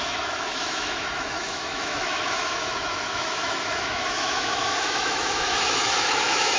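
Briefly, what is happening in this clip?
Small gas turbine of an RC sport jet in flight: a steady rushing whoosh that slowly grows louder, with a wavering, phasing sweep as the jet moves about in the air.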